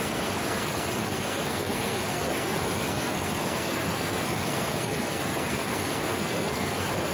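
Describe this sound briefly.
Shallow rocky mountain stream rushing and splashing over boulders in small cascades.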